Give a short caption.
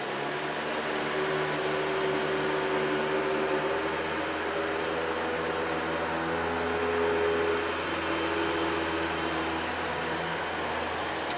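Shark DuoClean upright vacuum cleaner on full suction in its carpet setting, its brush roll running over carpet matted with dog hair.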